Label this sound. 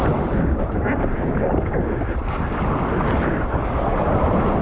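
wind noise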